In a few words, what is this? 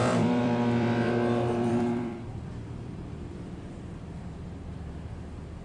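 ship horn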